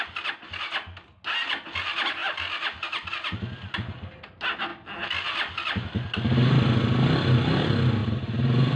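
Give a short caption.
Air-cooled single-cylinder motorcycle engine, freshly rebuilt with a new piston and rings, being started: several stuttering attempts that catch and die.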